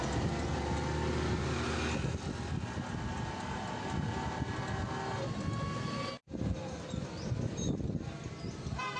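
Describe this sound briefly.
Busy street traffic of motorbikes and auto-rickshaws.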